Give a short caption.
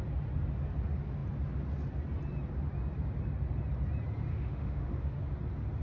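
Low steady drone of a departing Washington State ferry's engines carrying across the water.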